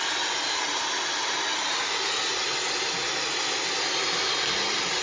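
Dyson Supersonic hair dryer switching on just after the start and running steadily on high speed and high heat: a loud, even rush of air with a faint high whistle in it.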